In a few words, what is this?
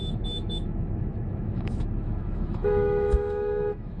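car horn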